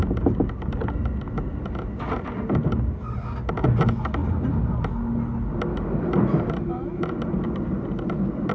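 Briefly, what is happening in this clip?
Electric commuter train running, heard from inside the front car.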